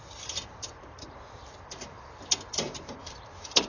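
A few short knocks and clinks of a glass pane against the aluminium greenhouse frame as it is fitted into the roof, the loudest near the end, over a low steady outdoor rumble.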